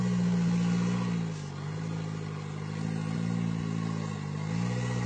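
Rock crawler's engine revving in surges as it works up over rocks, the pitch dropping about one and a half seconds in, climbing slowly, then jumping up again near the end.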